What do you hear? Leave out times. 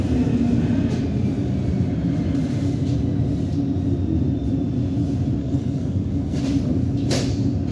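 Metro train running, heard from inside the carriage.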